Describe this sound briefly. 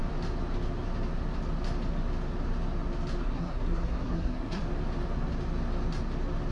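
Steady hum inside the cab of an Echizen Railway MC6001 electric railcar standing at a station, its onboard equipment running.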